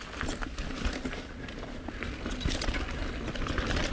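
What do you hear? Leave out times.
Mountain bike descending a rough trail: the tyres run over rocks and roots while the chain and frame clatter in a dense, uneven run of knocks.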